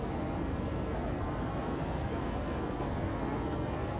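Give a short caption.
Steady rumble of a car driving at highway speed, tyre and engine noise heard from inside the cabin.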